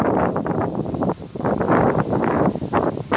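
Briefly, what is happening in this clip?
Wind buffeting the phone's microphone in strong gusts.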